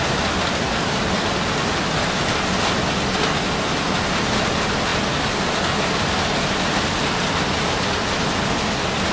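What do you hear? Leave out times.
Moderate rain falling steadily, an even, unbroken hiss.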